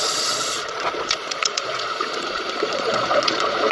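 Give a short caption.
Scuba regulator exhaling underwater.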